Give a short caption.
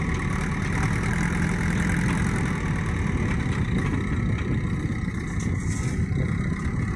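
JCB 3DX backhoe loader's diesel engine running while working the loader.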